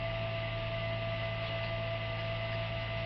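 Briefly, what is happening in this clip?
A steady low hum with thin higher whining tones over it.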